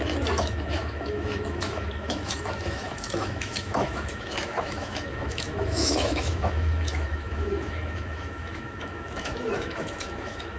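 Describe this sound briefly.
Close-up wet eating sounds: chewing and lip smacking, with fingers mixing rice in steel plates and scattered small clicks and taps.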